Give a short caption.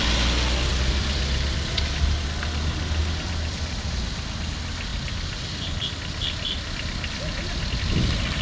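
Road traffic going by on a wet road: cars and motorbikes passing.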